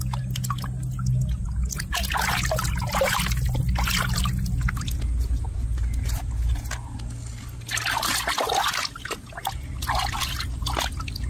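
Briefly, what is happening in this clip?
A hand splashing and swishing in shallow pond water at the bank, in irregular bursts of splashes and trickles.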